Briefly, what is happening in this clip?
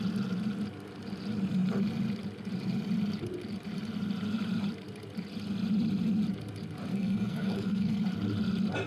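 A jeweller's power handpiece with a fine pointed tip buzzing against a ring during stone setting.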